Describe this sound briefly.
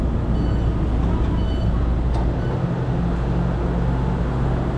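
Taichung MRT Green Line metro train standing at a station platform, its equipment humming steadily.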